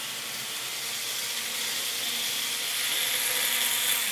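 N-scale model locomotive running on the track: a steady hiss and whir of its small electric motor and wheels on the rails, growing a little louder as it approaches. Near the end the pitch falls as it slows to a stop when the track power is cut at the station.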